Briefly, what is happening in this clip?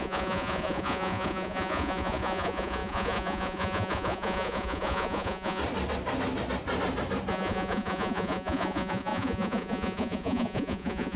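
Lancashire & Yorkshire Railway 0-6-0 saddle-tank steam locomotive working a train of coaches past at close range, loud and dense with steam.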